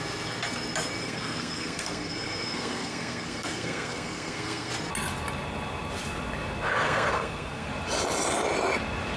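Metal chopsticks tapping a few times against a steel pot and small steel bowl as tteokbokki is spooned out, then three breathy bursts in the second half as the hot food is blown on and slurped.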